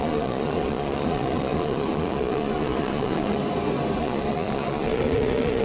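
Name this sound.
machine hum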